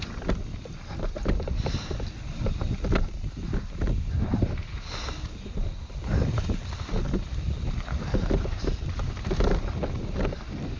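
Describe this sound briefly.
Mountain bike descending a dirt singletrack at speed: wind buffeting the action camera's microphone over the tyres rumbling on loose gravel, with frequent knocks and rattles from the bike as it goes over bumps.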